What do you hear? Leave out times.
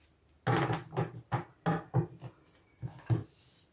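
Oracle cards being shuffled and laid out on a table: two bursts of quick clicks, slaps and taps.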